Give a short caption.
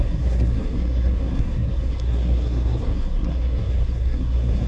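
Bulldozer's diesel engine running steadily, heard from inside the cab as a low, even drone.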